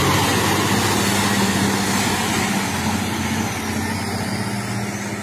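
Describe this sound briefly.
Heavy tanker tractor-trailer's diesel engine pulling through a flooded mud track.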